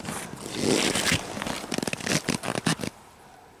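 Footsteps crunching in dry, bitterly cold snow, with crackly rustling, stopping about three seconds in.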